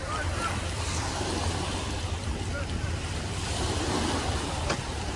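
Wind buffeting the microphone over small waves lapping against a concrete boat ramp.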